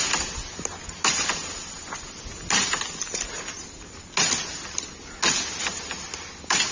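Manga bamboo stems being chopped with a blade: six sharp strikes, roughly one every second and a half, over a steady high-pitched insect drone.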